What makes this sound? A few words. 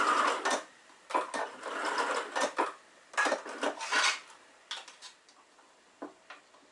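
sewing machine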